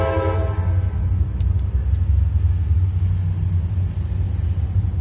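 Locomotive air horn sounding a steady chord that cuts off about a second in, over a steady low rumble that runs on after it.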